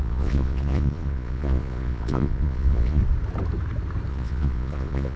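Wind buffeting the microphone and water noise aboard a small fishing boat, with a few light knocks and clicks scattered through.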